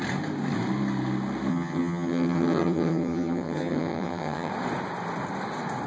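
A car engine running on the street, a steady low hum that grows louder about one and a half to two and a half seconds in and then eases off.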